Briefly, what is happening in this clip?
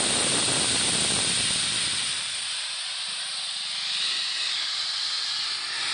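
Air rushing out of a large tractor rear tyre through its open valve stem: a loud, steady hiss as the tyre is deflated before being filled with water ballast.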